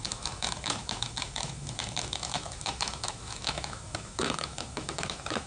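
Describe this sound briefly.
Fast tapping of long fingernails on thin clear plastic makeup stencils.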